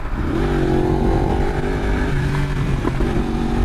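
Sport motorcycle engine running at freeway speed under wind rush, heard from the rider's own bike; its pitch rises slightly about half a second in, then holds steady.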